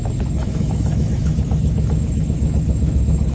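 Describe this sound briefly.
A steady low hum, with a few short light taps and clicks scattered through it.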